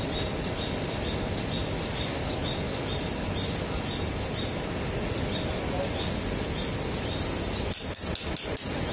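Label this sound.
metal parts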